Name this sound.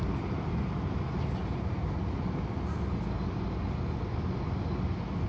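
traffic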